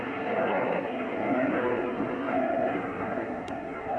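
Embraer E195-E2 airliner climbing out after takeoff, its Pratt & Whitney PW1900G geared turbofan engines making a steady rushing noise with a faint hum through it, swelling and fading slightly.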